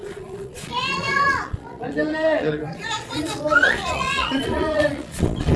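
High-pitched children's voices shouting and calling out from the ringside crowd, loudest about three and a half seconds in. A thump comes near the end.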